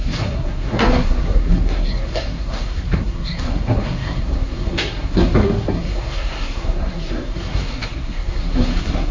cologne, josef-haubricht hof, stadtbuecherei - cologne, josef-haubricht hof, stadtbuecherei
soundmap: köln/ nrw
zentrale stadtbücherei am josef haubricht hof - eingangshalle - ausleihe
project: social ambiences/ listen to the people - in & outdoor nearfield recordings